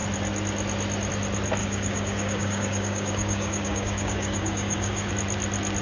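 A steady high-pitched chirp pulsing rapidly and evenly, over a constant low electrical hum.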